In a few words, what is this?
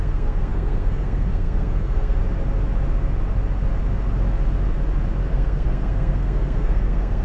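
bus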